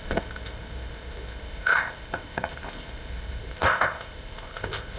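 Stirring a thick paint-medium mix in a small cup with a wooden craft stick: a few light clicks and knocks of stick against cup, two of them sharper, about two seconds in and just before four seconds.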